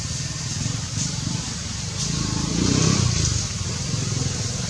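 A motor engine runs in the background as a low, pulsing rumble that swells louder about three seconds in.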